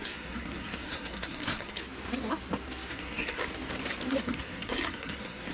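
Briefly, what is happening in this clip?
Eating and food handling: scattered small clicks and crackles as crispy fried chicken is pulled from a paper bucket and eaten, and paper packaging is handled, over a low steady hum.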